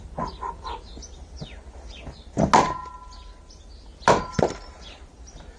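Axe biting into a firewood log on a chopping block: one sharp strike with a brief metallic ring about three seconds in. Then two heavy knocks close together as the axe, with the log stuck on it, is slammed down on the block and the log splits. Birds chirp faintly behind.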